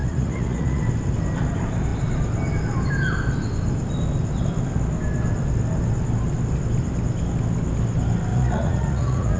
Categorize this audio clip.
Soundscapes > Urban